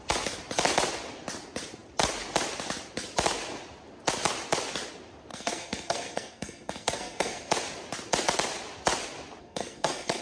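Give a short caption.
Aerial fireworks firing shot after shot: sharp bangs of shells launching and bursting overhead in quick, irregular succession.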